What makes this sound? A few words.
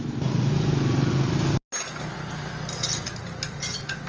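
fork tube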